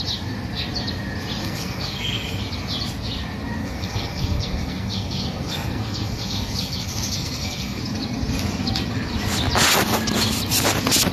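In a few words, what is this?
ambience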